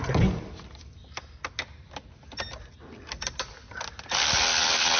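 A few scattered clicks as a cordless electric ratchet is set onto a bolt. About four seconds in, the ratchet's motor starts and runs steadily in reverse, backing the bolt out.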